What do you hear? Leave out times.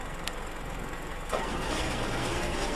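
Isuzu NRR diesel truck running steadily while its Switch-N-Go hoist winches a steel drop box back up onto the truck.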